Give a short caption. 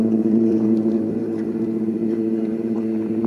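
A motor vehicle's engine running steadily at an even pitch, like an engine left idling.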